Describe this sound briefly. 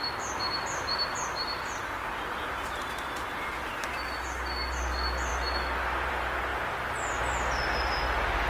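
Small garden songbird singing in runs of quick, high, down-slurred notes, repeated in phrases, over a steady outdoor hiss.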